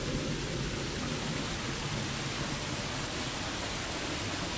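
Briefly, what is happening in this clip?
A waterfall rushing: a loud, steady, even wash of falling water with no breaks.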